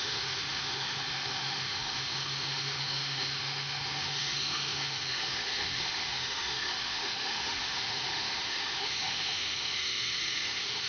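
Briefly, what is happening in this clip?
Corded angle grinder with an abrasive cut-off wheel cutting through 3/4-inch B7 steel threaded rod, the wheel grinding steadily against the steel.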